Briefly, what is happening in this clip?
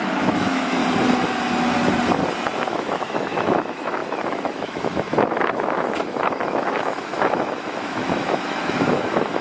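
DISD SD300N wheel loader's diesel engine working under load as the bucket pushes sand.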